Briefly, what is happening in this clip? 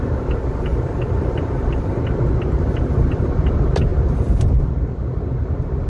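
Car interior noise while driving: a steady low rumble of tyres and engine.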